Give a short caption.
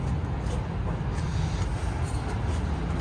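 Low, steady rumble of distant city traffic heard from high above.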